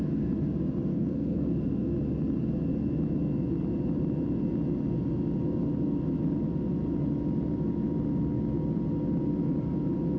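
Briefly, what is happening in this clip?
Steady cabin noise of a Boeing 737-700 in its climb, heard from a window seat beside its CFM56-7B turbofan engine: a dense, even rumble with a few faint steady whining tones above it.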